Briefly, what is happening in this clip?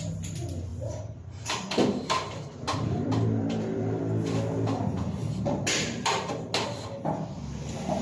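Electrical cable rubbing and scraping as it is pulled and worked through a ceiling frame.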